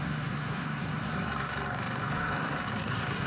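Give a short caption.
MEP-831A generator's single-cylinder diesel engine starting.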